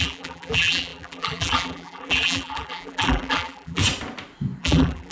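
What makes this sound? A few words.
cable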